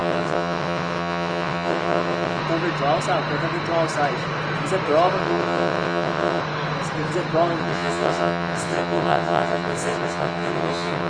Manchester International Airport - The Airport Pub
A pub called The Airport, just on the side of the runway 23R, Manchester International Airport.